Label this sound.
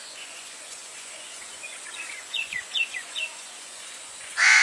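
bird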